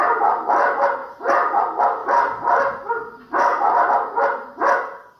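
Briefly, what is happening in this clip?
A dog barking, played back through a small desktop speaker.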